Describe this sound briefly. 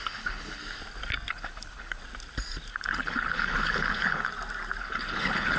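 Scuba diver breathing through a regulator underwater.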